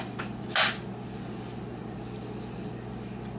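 Two sharp clicks, a small one and then a louder one about half a second in, as a word card is put up on a whiteboard, over a steady low hum.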